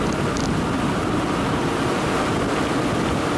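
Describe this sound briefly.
Wind rushing over the microphone and the tyres of a Carraro Big 827 mountain bike rolling fast down a concrete road, with a steady hum and scattered small ticks and rattles.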